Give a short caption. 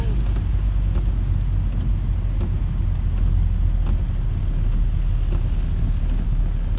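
Road noise heard from inside a moving car on a wet, slushy road: a steady low rumble of engine and tyres, with a few faint clicks.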